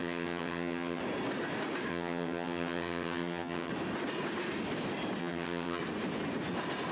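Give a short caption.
Freight train of covered hopper cars rolling past at close range: steady rumble and clatter of steel wheels on the rails.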